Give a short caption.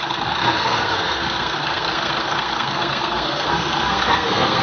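Large forklift's engine running steadily at idle.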